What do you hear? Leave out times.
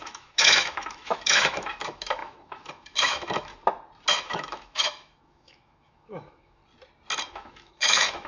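Turning tool cutting a wooden bowl blank on a foot-powered pole lathe.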